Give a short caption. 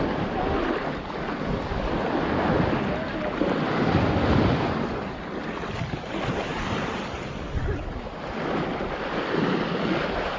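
Small waves washing in and breaking on a sandy shore.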